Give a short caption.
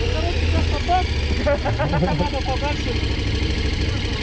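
Large KTM adventure motorcycle engine revving in repeated bursts that rise and fall, spinning the rear tyre in loose dirt during a pivot turn.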